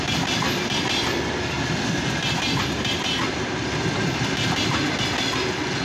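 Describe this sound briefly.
2TE10M diesel locomotive.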